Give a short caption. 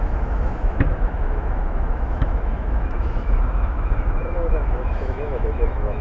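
Steady rumble of jet airliner engines as the aircraft runs through its takeoff roll.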